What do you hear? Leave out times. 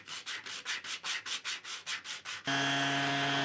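Electric power tool running while sanding, its motor holding a steady hum under the rasp of abrasive, with the pitch sagging and recovering as it is pressed into the work.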